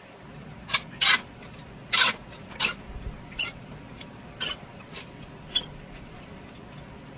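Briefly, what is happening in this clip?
Stiff, tight bolts on a vintage Elektra espresso machine's boiler mount squeaking and creaking in short, irregular bursts as they are worked loose with a hex key.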